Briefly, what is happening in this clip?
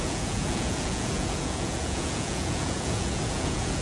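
Waterfall pouring into its plunge pool: a loud, steady rush of falling water that does not change.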